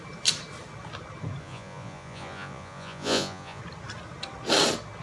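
Two sharp clicks of a metal fork on a plate, then two sniffs through the nose about a second and a half apart, the second longer and louder, as of a runny nose or someone teary.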